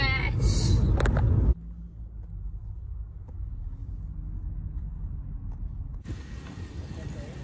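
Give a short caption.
Road and wind noise inside a moving car, loud and low, with wavering sounds over it.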